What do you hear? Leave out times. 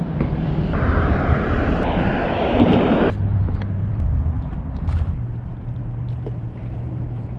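Outdoor ambience with motor-vehicle noise.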